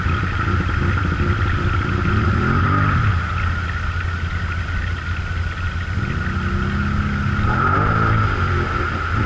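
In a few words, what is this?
ATV engine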